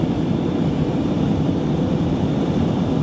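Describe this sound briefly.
Steady cabin noise of an airliner in flight: jet engines and rushing air, heard from inside the cabin.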